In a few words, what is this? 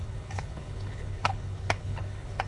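motor parts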